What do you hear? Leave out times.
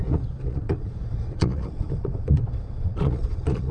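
Irregular small clicks, taps and scrapes of metal latch linkage rods and a screwdriver being worked inside the opened inner panel of a Citroën Berlingo rear door, over a steady low hum.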